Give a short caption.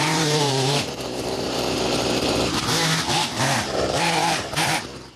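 Small-engine hedge trimmer running and revving up and down in spells as it cuts down daylily foliage, dropping out briefly a few times.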